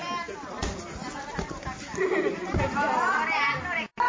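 Children's voices calling and chattering, with two sharp thuds of kicks landing on a padded kick shield, one about a second in and another near three seconds.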